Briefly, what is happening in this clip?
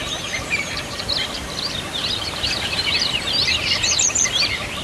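Many small birds chirping and singing at once, quick overlapping notes with no pause, over a steady rush of river water.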